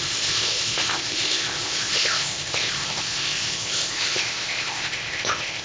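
Watermelon-rind paste sizzling in ghee in a stainless steel kadhai as it is stirred with a metal spatula, a steady hiss with occasional scrapes and clicks of the spatula on the pan. A sharper click comes about five and a half seconds in.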